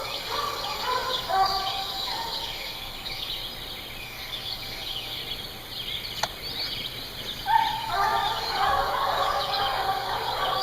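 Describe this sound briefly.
A pack of hounds baying faintly in chorus as they run a black bear's track.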